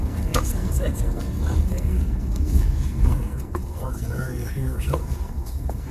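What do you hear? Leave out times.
Car driving along a paved road, heard from inside the cabin.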